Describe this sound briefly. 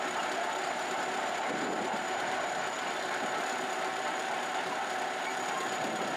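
Caterpillar D7 bulldozer's diesel engine running steadily, with a steady high whine over it.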